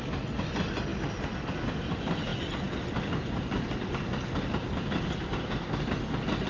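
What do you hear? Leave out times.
Kawasaki R188 subway train accelerating away from an elevated platform.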